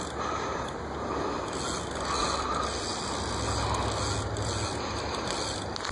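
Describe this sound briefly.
Spinning reel being cranked against a hooked sturgeon, its gears and line running in a rhythmic gritty whir that swells with each turn of the handle.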